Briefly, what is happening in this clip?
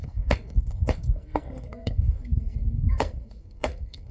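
Repeated sharp knocks, like blows of a tool.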